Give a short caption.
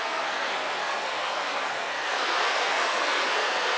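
The Black River rushing over rocks in rapids: a steady noise of flowing water.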